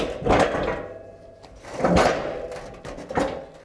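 A steel V-blade snow plow being shoved across a concrete garage floor: two rough scraping drags, the second about two seconds after the first.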